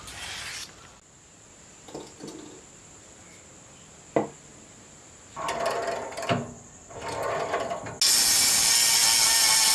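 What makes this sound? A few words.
knife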